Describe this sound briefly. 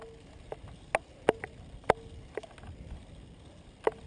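Road bicycle being ridden on a paved lane.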